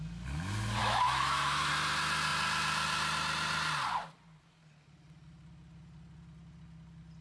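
Jeep Liberty engine revving hard against the held brake in a brake-stand burnout, wheels spinning on the asphalt. The engine climbs in pitch over the first second, then holds at high revs under a loud hiss of tyre spin for about three seconds. About four seconds in the revs cut off suddenly and the engine drops back to a steady idle.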